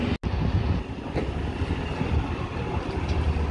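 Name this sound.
bus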